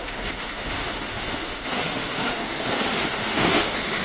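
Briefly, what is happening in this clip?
Rain-soaked street traffic: auto-rickshaws and other vehicles driving through heavy rain, a steady hiss of rain and wet tyres mixed with engine noise.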